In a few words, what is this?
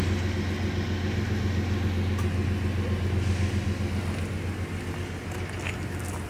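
engine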